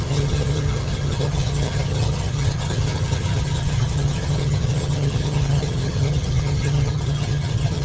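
Chevy 3100 pickup's 468-cubic-inch big-block V8 running at a steady low idle as the truck crawls past, slightly louder around the middle.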